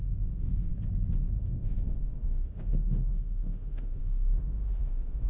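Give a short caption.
Low, steady rumble of a Honda Civic Reborn heard from inside its cabin, with a few faint clicks.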